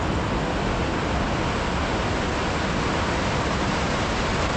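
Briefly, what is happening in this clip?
A swollen river in flood rushing steadily: an even, unbroken hiss of fast water.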